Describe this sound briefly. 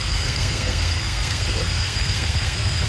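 Forest ambience in rain: a steady low rumble, a constant thin high tone, and scattered sharp ticks of falling drops.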